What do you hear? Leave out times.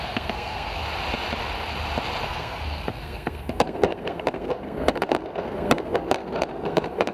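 Fireworks display: a continuous fizz and crackle, broken by many sharp bangs.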